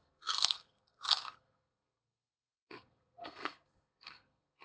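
A crisp deep-fried kuih kicap (wheat-flour and chive fritter) being bitten and chewed right by a clip-on microphone. There are three loud crunches in the first second and a half, a pause, then a run of softer chewing crunches.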